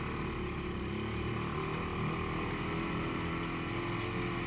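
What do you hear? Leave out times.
ATV engine running, heard from on board as the quad rides through a muddy, water-filled track, its revs rising and falling as the throttle changes.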